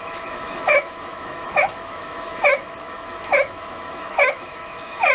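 Pillar drill boring a wooden block with a fly-cutter on a guide: a steady machine whine with a short, falling squeak repeating very regularly, about once a second.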